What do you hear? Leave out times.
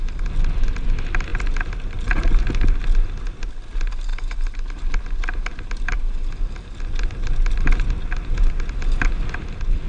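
Mountain bike riding over bare slickrock, heard from a helmet-mounted camera: wind rumbling on the microphone under an irregular patter of small clicks and rattles from the tyres, bike and camera mount.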